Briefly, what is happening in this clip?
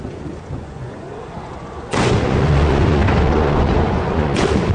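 Aerial firework shells bursting.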